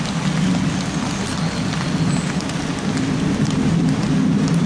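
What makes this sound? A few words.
songbird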